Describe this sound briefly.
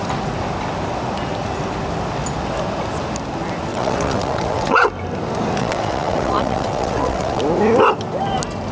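Burger patties sizzling in a cast-iron skillet on a camp stove, with a utensil clinking and scraping against the pan.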